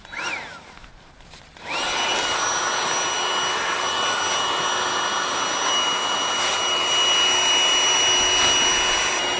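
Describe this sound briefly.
Small electric air pump inflating an Exped Ultra 7R sleeping pad.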